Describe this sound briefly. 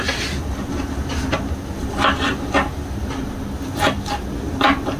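Kitchen knife cutting boiled beetroot into cubes on a plastic cutting board: faint, irregular knocks of the blade on the board, about a dozen of them.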